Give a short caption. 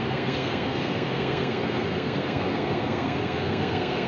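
Inside an R160A New York subway car running through a tunnel: a steady, loud rumble of wheels on rail, with a faint steady whine running underneath.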